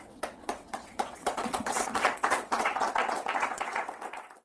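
Audience applauding: a few scattered claps at first, building to steady clapping about one and a half seconds in, then cut off suddenly near the end.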